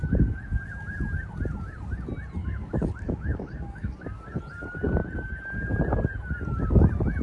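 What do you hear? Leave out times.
Emergency vehicle sirens responding to a structure fire.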